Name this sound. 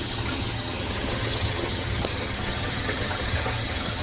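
background noise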